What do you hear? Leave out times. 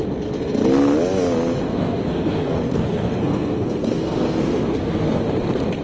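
Enduro dirt bike engine running under load on rough trail, its revs rising and falling with the throttle.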